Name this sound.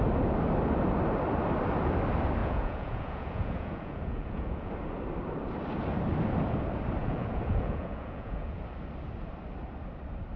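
surf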